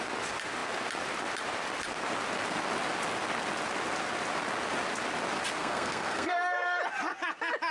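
Steady rain hiss with a few sharp, separate drip clicks. About two-thirds of the way in it cuts off abruptly to a person's voice.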